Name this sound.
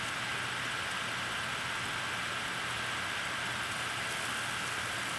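room tone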